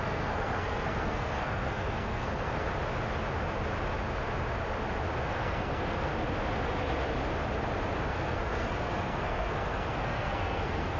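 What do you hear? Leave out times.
Steady low rumble of a moving vehicle, even and unbroken throughout.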